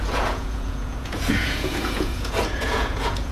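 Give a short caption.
Handling noise as statue pieces are fitted onto the base: scattered light clicks, taps and rubbing.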